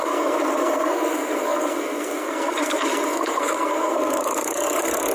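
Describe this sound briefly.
Diesel engines of tractors and a backhoe loader running at a dig site.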